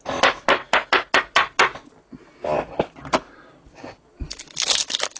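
Trading cards snapped through one at a time by hand: a quick run of sharp clicks, about four or five a second, then a few more. Near the end comes the crinkle of a foil card pack being picked up.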